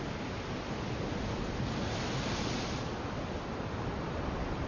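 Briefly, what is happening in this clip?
Strong wind and surf, a steady rushing noise of waves and gusts.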